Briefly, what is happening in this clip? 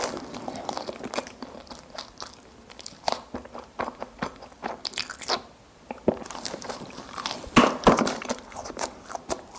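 Close-miked eating of Krispy Kreme doughnuts: irregular bites and chewing mouth sounds.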